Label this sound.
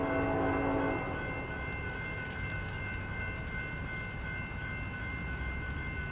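train horn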